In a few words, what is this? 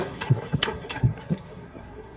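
rattle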